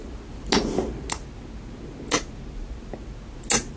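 Four light, sharp clicks and taps spread over a few seconds, the loudest near the end: a plastic action figure being set down and turned on a wooden tabletop.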